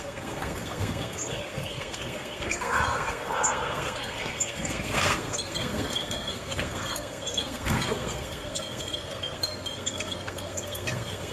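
Wind chimes ringing steadily in the breeze, with small birds chirping in short high notes over them and a couple of sharp knocks about five and eight seconds in.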